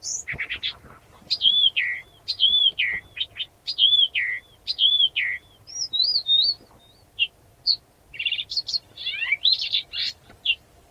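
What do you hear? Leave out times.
Blyth's reed warbler singing: a long, continuous run of varied short phrases of high, gliding notes, with motifs repeated several times in a row and short pauses between phrases.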